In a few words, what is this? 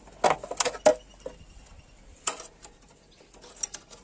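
knocks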